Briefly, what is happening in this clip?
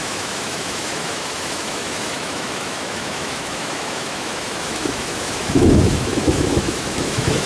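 Heavy monsoon rain pouring steadily onto forest foliage.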